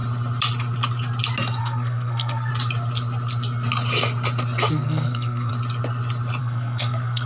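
A person eating: a metal spoon clinking and scraping against a plate, with chewing, heard as scattered short clicks over a steady low hum.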